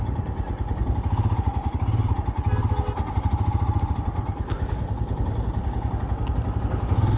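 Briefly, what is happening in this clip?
Royal Enfield Scram 411's single-cylinder engine running steadily under way, heard from the saddle.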